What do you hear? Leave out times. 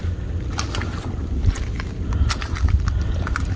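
Rubber boots stepping through shallow tide-pool water and over wet rocks and shells, with scattered clicks and light splashing over a steady low rumble.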